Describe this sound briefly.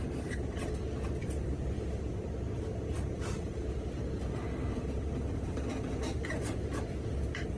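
Steady low hum of shop machinery, with faint, scattered scrapes and ticks of a knife scoring a leather shoe sole to hand-cut a half-sole splice line.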